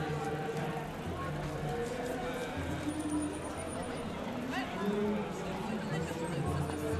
Quai des Pêcheurs, Strasbourg, Frankreich - demo 6.02.2020 réforme des retraites strasbourg
manifestation contre le r´forme des retraits in strasbourg, screaming singing, explosion
(zoom h6)
6 February, ~17:00